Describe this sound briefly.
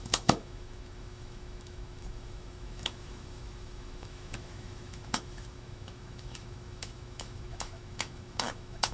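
Plastic makeup packaging being handled: scattered sharp clicks and taps of tube caps and cases.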